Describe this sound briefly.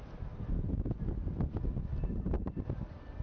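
Wind buffeting the microphone: a loud low rumble that swells and drops in gusts.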